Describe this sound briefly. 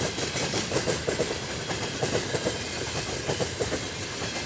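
A heavy 49-car container freight train's flat wagons rolling past, their wheels clacking over the rail joints in a rapid, unbroken run of clicks over a continuous rumble.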